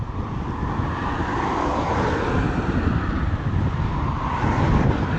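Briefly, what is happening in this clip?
Wind buffeting the microphone of a moving road bike.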